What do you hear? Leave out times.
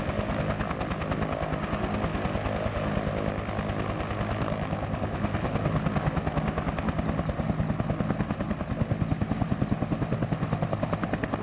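Bell 214B-1 Biglifter helicopter, with a single turbine engine and a two-bladed main rotor, running at full power as it lifts off and climbs away.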